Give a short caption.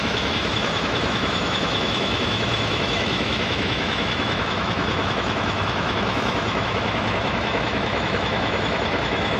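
A level-crossing warning signal ringing continuously in a fast, even pulse, over a steady rumble of road vehicles idling at the closed crossing.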